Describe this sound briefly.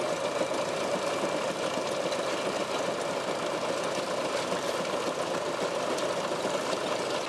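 Farm machinery working in the field, in several short clips cut together: a steady mechanical running noise with rattle.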